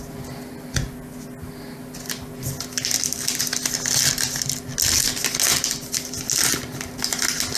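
Wrapper of a 2019 Topps Heritage High Number baseball card pack crinkling and tearing as it is pulled open by hand, starting about two and a half seconds in, with the sharpest crackles around the middle.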